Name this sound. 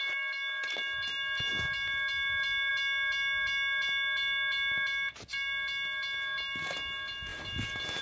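crossing bell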